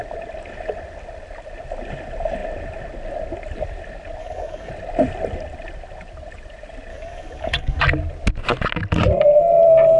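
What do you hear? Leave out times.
Muffled underwater sound through an action camera's waterproof housing: a steady hum with a few short knocks.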